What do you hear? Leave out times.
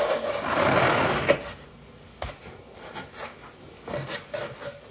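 A cardboard shipping box being opened: a blade slitting packing tape, and cardboard rubbing and scraping as the box is handled and its lid lifted.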